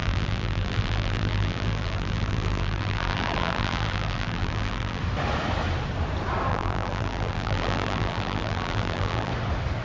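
Surf washing onto a beach, with wind buffeting the microphone. The wash swells up twice, about three and six seconds in.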